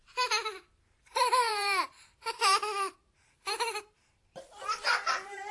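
A small child's high-pitched voice laughing and babbling: four short separate bursts, then a longer run of babble near the end.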